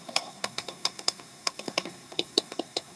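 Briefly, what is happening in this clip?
A teaspoon stirring a milkshake in a small cup, tapping against the cup's sides in a faint, rapid, uneven run of light clicks.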